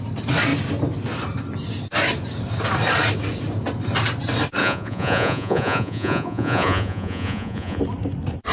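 A round file rasping over a cracked black plastic LED lamp housing stitched with copper wire, in a series of short strokes roughly one or two a second.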